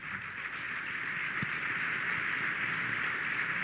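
Large audience applauding, a dense steady clatter of many hands that builds over the first second and then holds.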